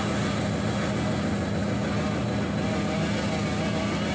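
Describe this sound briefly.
An excavator's diesel engine running steadily while a chainsaw cuts the base of a standing tree that the excavator is pushing. The saw's pitch wavers as it works through the trunk.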